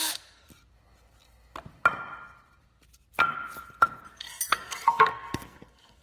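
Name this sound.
cordless drill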